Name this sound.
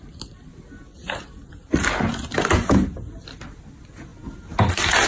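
cat toy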